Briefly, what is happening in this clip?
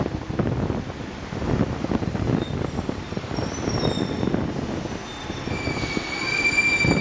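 Hong Kong double-deck electric tram running along its street track, heard on board: a rumbling clatter of steel wheels on rail.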